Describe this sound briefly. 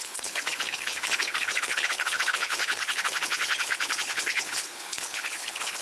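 A sheet-metal panel being rolled back and forth through an English wheel under light to medium pressure, with a rapid, continuous scraping rattle of metal between the wheels as the panel's lumps and edge wrinkles are planished out.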